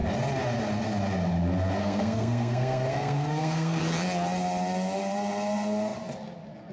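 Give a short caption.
Rally car engine revving hard, its pitch climbing and dropping several times as it accelerates and lifts off.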